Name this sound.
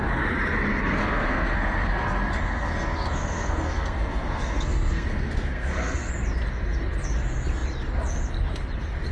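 car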